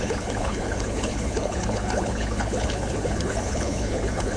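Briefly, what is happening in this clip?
Aquarium water circulating: steady bubbling and trickling, with a faint steady hum underneath.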